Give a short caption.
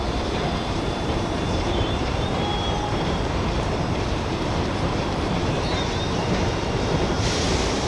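Steady outdoor city traffic noise.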